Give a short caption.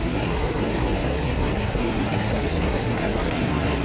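Wind buffeting the microphone, a steady deep rushing noise, with city street traffic beneath it.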